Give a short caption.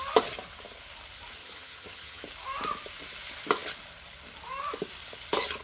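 Metal spatula scraping and clacking against an aluminium wok as Chinese kale is stir-fried, over a steady sizzle. Several strokes.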